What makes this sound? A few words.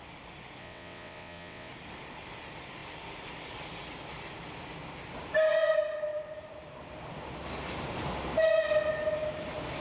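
steam locomotive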